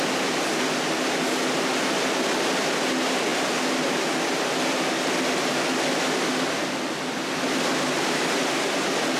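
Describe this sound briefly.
NYC subway train of R62A cars pulling out of the station and running off into the tunnel.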